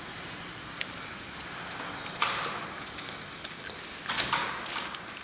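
Hands squeezing and wringing a wet cloth in a plastic bucket of water, with a few sharp wet splashes and squelches about two seconds in and again near the end.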